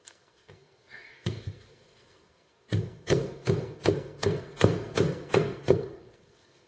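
Silicone-headed hammer knocking the corner joints of a wooden canvas stretcher frame together: a single knock, then a quick, even run of about a dozen knocks, three or four a second, as the bars are driven home.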